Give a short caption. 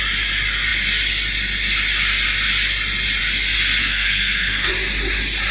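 Abrasive blast cabinet in use: a steady hiss of compressed air and grit blasting rust off the tank and burner of an old blowtorch, with a low hum underneath.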